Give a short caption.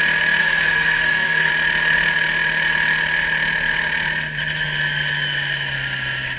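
Radical race car's engine heard from the cockpit, running at moderate revs in sixth gear while the car slows. The engine note sinks slowly in pitch.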